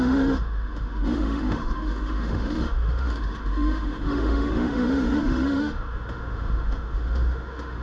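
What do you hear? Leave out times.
Dirt bike engine revving up and down under load.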